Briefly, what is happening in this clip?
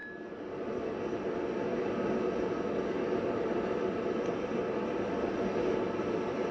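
Four heavy hammer blows on a hot punch being driven into a glowing wrought iron hammer blank, each giving a short metallic ring.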